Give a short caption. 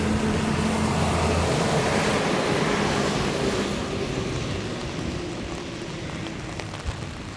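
A strong wind gust buffeting the microphone.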